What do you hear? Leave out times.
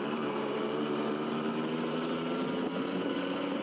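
Sachs Komet 50cc two-stroke moped engine accelerating flat out toward top speed.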